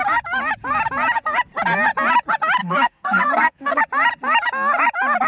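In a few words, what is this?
goose call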